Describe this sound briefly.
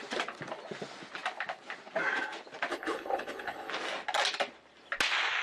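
Clicks and rustling as a shooter handles a scoped precision rifle and gear against a tire barricade.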